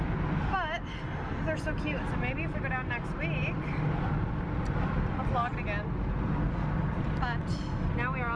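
Steady low road and engine rumble inside a moving car's cabin, with a woman talking over it. The rumble cuts off abruptly near the end.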